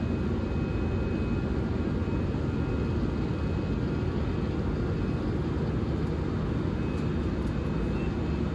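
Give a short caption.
Steady, loud drone of an Airbus A320-216's CFM56-5B jet engines heard from a cabin seat over the wing, with a faint high whine running over the low rumble.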